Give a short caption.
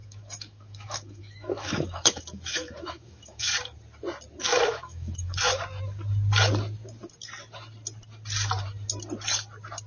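Milk squirting into a steel bucket as a cow is milked by hand: short squirts, one after another at an uneven pace, with light metallic clinks.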